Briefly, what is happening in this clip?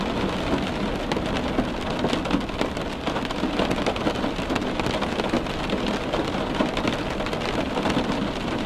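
Steady rain tapping on window glass, heard from inside: a dense, even hiss of drops with many small ticks.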